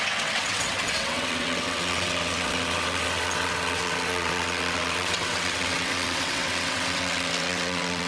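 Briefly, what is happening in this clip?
Case tractor engine running steadily under load while driving a Taarup trailed forage harvester, with the harvester's chopping and blowing making a dense steady rush over the engine note.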